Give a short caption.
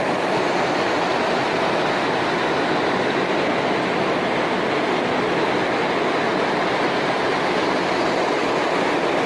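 Small waterfall cascading over rock ledges into a creek pool.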